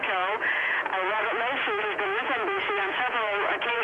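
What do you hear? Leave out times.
A voice coming over a faulty satellite audio link from a remote correspondent, warbling and garbled without a pause. Nothing above a narrow band of pitch gets through.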